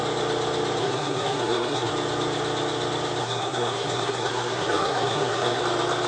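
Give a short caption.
Milling machine geared down to its lowest speed, 80 RPM, running under power to drive a spiral point tap through the hole.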